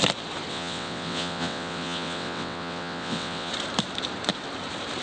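Ginger plants being pulled and broken off at the ground by hand: a series of sharp snaps and cracks of stalks, with leaves rustling, over a steady hiss.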